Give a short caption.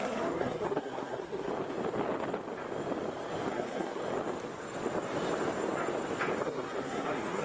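Steady rushing rumble of wind and rough, storm-whipped river water.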